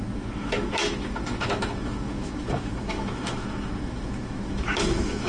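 Hands working cables and parts inside a computer tower case: scattered sharp plastic-and-metal clicks and knocks, the loudest about four and a half seconds in, as a stubborn connector is forced into place.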